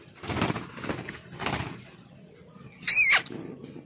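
A short, loud, high-pitched squeal about three seconds in, its pitch wavering and then dropping quickly at the end. Two softer rustling noises come before it.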